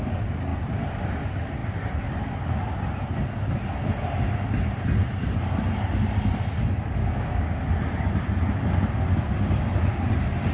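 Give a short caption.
Freight cars of a garbage train, flatcars carrying open-top waste containers, rolling steadily past: continuous steel-wheel-on-rail noise, heaviest in the low end.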